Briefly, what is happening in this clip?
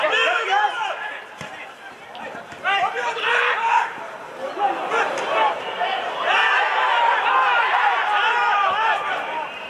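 Shouting and calling voices on and around a football pitch during live play, with now and then the thud of the ball being kicked.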